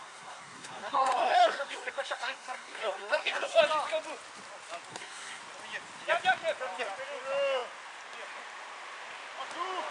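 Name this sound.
shouting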